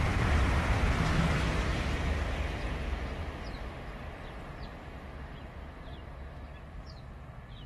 Soundscapes > Nature
A recording of a train and car passing by.